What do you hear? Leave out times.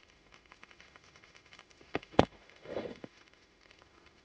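Scissors snipping the dried fibre ties of a banana-leaf fish parcel, with faint crinkling of the leaf and light scattered clicks.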